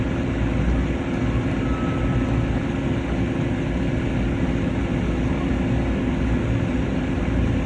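Steady room tone: a low, even hum with one constant tone in it, no distinct events.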